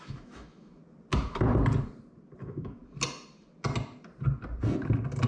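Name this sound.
hand tools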